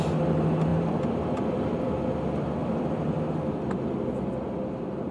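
Car driving on a paved road, heard from inside the cabin: a steady hum of engine and tyre noise. It slowly gets quieter toward the end.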